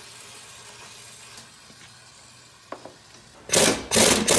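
Oxy-acetylene torch hissing steadily while heating a seized brake caliper bracket bolt. Near the end come loud, repeated bursts of an air impact wrench hammering at the bolt to break it loose.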